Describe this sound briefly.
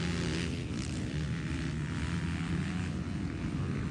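Several MX2-class motocross bikes racing around a dirt track, their engines overlapping and revving up and down as the riders accelerate and back off.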